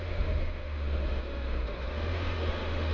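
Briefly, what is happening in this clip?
Steady wind rumble over a Triumph Tiger 1200's three-cylinder engine as it rides along; wind noise is strong because the screen is lowered.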